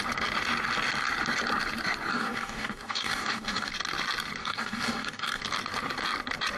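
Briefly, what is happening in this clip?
Leaves and grass stems rustling and scraping right against the microphone, with many sharp crackles and snaps as the vegetation is pushed aside.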